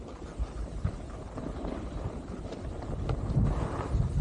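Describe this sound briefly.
Skis sliding over groomed snow with wind buffeting the microphone.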